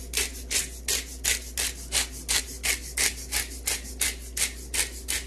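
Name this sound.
pepper mill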